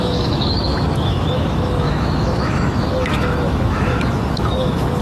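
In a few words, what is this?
birds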